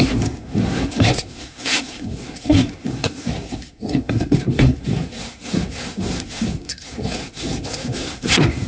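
Hands kneading and rolling a soft spinach dough on a plastic plate: irregular rubbing and pressing strokes, with one louder knock about eight and a half seconds in.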